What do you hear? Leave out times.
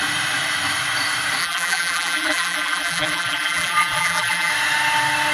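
Air-cooled CNC router spindle running steadily at speed while its bit carves lettering into a wooden cylinder turned on a rotary axis: a constant whine with cutting noise, some tones coming and going as the cut moves.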